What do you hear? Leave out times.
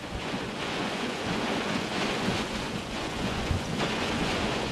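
Severe squall-line wind gusting to about 140 km/h, a loud rushing blast with wind buffeting the microphone.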